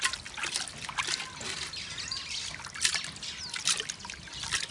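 Water trickling and splashing in irregular small splashes as a clay pot is dipped into a shallow stream and water is scooped into it by hand.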